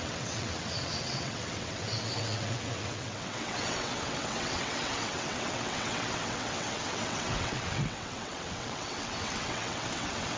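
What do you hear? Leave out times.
Steady loud rushing noise, even across high and low pitches.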